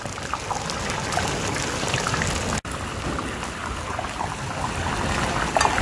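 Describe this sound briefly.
Lamb pieces searing in hot sunflower oil in a giant cast-iron kazan: a steady sizzle full of small crackles and pops.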